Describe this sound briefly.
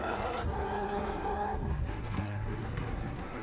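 Ferrari F12 Berlinetta's 6.3-litre V12 exhaust running under way, heard from the rear bumper.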